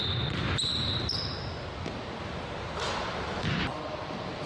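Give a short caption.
A basketball being dribbled hard on a hardwood gym floor, a quick run of bounces that echo in the large hall. Basketball sneakers squeak on the court again and again as the player cuts and changes direction.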